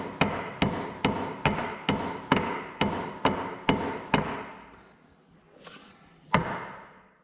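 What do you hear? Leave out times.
Hammer blows on steel, driving the clamp bolt out of a tractor's steering arm: a few single blows.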